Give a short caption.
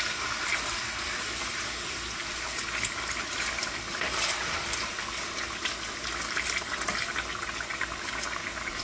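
Vegetables cooking in oil in an enamelled cast-iron pot with a steady quiet sizzle and bubbling, stirred with a wooden spoon.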